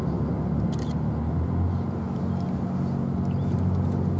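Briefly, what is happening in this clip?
Low, steady engine rumble that swells and eases a few times, with a few faint clicks.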